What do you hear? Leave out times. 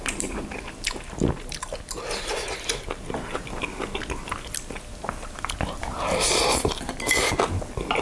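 Close-miked eating of jjajang ramen noodles and beef rib meat: steady chewing and biting, wooden chopsticks clicking against ceramic bowls, and a few louder slurps of noodles.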